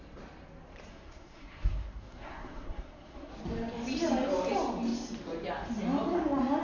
It was recorded at the main entrance of the faculty of Philosophy. It can be heard people coming through the main doors, talking while they walk inside outside the faculty.
Recorded with a Zoom H4n.
6 December 2018, ~19:00